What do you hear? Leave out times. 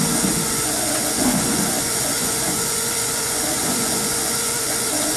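Steady, gentle hiss of CO2 gas venting while a multi-layer foil sample bag is pressed to purge it of CO2, with a few faint clicks from the bag and fitting.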